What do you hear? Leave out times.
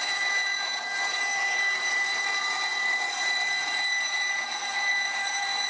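Vertical-blade bandsaw with 20-inch wheels and a 1-inch blade ripping a structural insulated panel of composite wood skins and urethane foam: a steady, loud whine of several tones over a rasping noise.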